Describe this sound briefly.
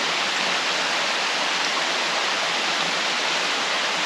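A stream running over rocks.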